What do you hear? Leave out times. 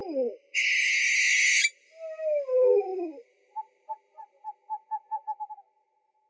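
Owl calls.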